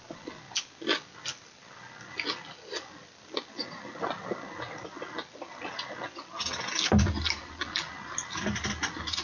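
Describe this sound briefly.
Close-up eating sounds: a person chewing rice and sausage.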